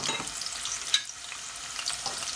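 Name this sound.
frying onions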